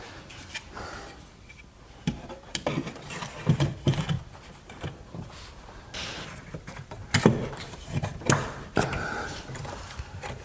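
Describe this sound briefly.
Scattered knocks and clicks of ladder work: a fiberglass stepladder being climbed and a round template handled and pressed against the ceiling drywall.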